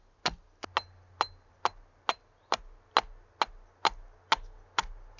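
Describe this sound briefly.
Small carving axe hewing a wooden spoon blank against a chopping stump.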